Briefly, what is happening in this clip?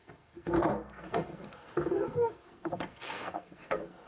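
Footsteps on a wooden plank porch floor: a slow, uneven run of thuds with short creaks from the boards.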